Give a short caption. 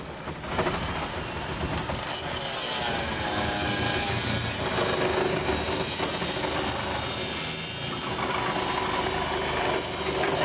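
Power cutting tools biting into the steel cab of a 1983 Toyota HiLux pickup, the motor's pitch rising and falling as it loads up under the cut.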